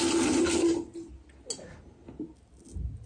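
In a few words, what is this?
water tap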